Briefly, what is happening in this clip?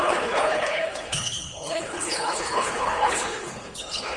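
Volleyball rally in an indoor arena: sharp hand-on-ball smacks of the serve, passes and attack echo in the hall among crowd voices.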